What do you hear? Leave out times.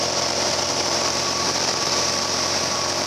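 Cabin noise of a Piper Cherokee Arrow single-engine light aircraft in flight: the piston engine and propeller give a steady drone with a hum of fixed pitch, unchanged throughout.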